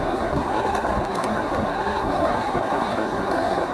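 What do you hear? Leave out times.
Electric scooter riding along at cruising speed: a steady motor whine over tyre and road rumble.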